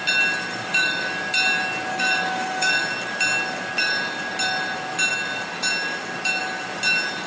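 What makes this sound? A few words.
locomotive bell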